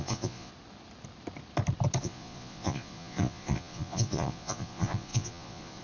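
Computer keyboard typing in irregular bursts of keystrokes, with short pauses between bursts.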